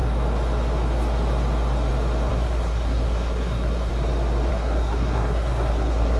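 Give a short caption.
A steady low hum, like a running motor, unchanging throughout.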